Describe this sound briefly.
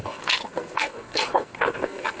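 Close-up eating sounds: wet mouth smacks and chewing of braised pork belly and rice, many small clicks in quick succession, with a metal spoon scraping and knocking in the bowl.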